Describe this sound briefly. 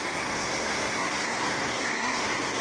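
River whitewater in flood, a steady rush of water churning over boulders and small falls.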